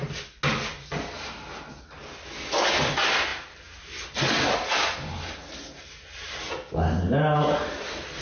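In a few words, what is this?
trowel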